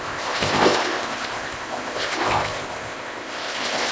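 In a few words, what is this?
sea waves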